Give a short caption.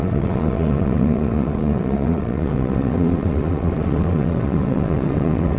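A Class 399 tram-train running at speed, heard from inside the car.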